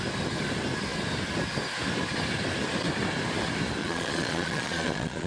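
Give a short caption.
Virgin Trains Class 390 Pendolino electric multiple unit passing close by at speed.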